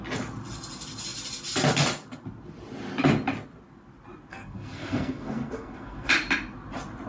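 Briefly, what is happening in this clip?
Craft items being handled and put away in a box.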